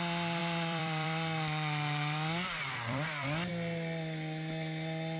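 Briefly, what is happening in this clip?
Two-stroke chainsaw bucking felled spruce at high revs.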